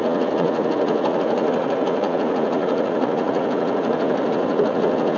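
Yamata FY-930 portable electric sewing machine running steadily at speed, its needle stitching through fabric in a fast, even rhythm; it stops right at the end.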